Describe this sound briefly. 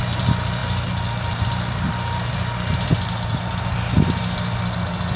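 Farmall Cub tractor's four-cylinder engine running steadily under load while pulling a plow, slowly growing quieter as it moves away.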